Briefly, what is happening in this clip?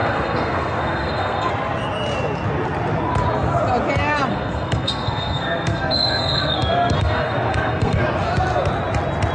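Echoing hall full of voices and shouts, with sharp thumps of volleyballs being hit and several short referee whistles.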